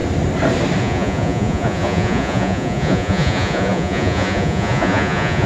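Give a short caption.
ERP 900 fridge-compressor cutter running, a compressor's sealed steel shell spinning in its chuck against the cutter as the shell is sliced open: a steady, loud mechanical din of rattling and metal grinding with a faint held tone.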